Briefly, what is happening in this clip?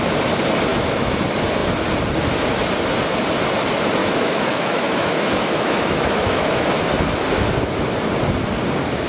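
Torrential rain pouring down: a loud, steady hiss of heavy downpour.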